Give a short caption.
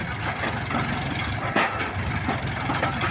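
Small drop-hammer pile-driving rig.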